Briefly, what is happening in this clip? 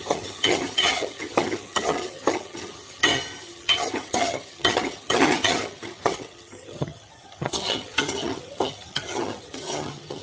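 Chopped onion, tomato and green chilli sizzling loudly as they hit hot mustard oil in an aluminium pot.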